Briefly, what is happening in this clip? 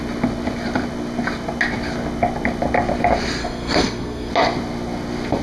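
Spoons and plastic pitchers of soap batter being handled: scattered clicks and knocks.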